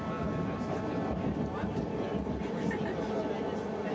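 BART train running at speed, heard from inside the passenger car: a steady rumble of wheels on rail with a faint high whine.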